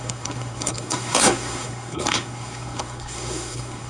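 Pennies clinking against each other as a coin is picked out of a row of loose pennies: a few sharp clicks, the loudest about one and a half seconds in and another just after two seconds.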